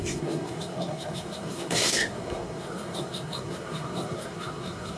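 Felt-tip marker scratching faintly on sketchbook paper in quick, evenly repeated strokes while a circle is drawn. About two seconds in, a brief rustling scrape as the spiral sketchbook is slid and turned on the table.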